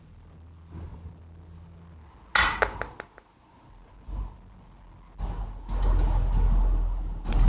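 Light, high clinking and rattling from a small object shaken in short bursts, sparse at first and busiest from about five and a half seconds in.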